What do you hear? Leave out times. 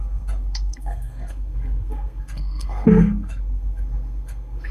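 A girl's mouth sounds as the spicy Buffalo chicken nuggets burn her mouth.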